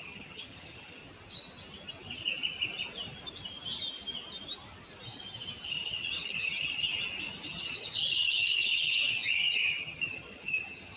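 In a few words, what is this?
songbird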